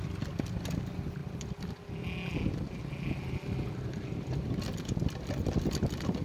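Wind buffeting the microphone of a camera mounted on a moving bicycle, a loud low rumble, mixed with clicks and rattles from the bike on a rough road surface. The rumble drops off suddenly just before the end.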